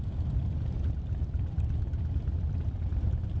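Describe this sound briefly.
Motorcycle engines running steadily in a slow-moving pack: the close, low rumble of the camera's own cruiser motorcycle with other bikes around it, holding an even pace without revving.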